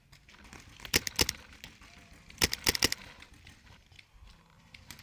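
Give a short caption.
Paintball marker shots: about a dozen sharp pops, singly and in quick groups of two or three, spread irregularly.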